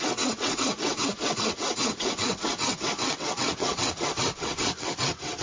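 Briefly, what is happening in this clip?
Hand saw cutting through wood in back-and-forth strokes, in two bouts.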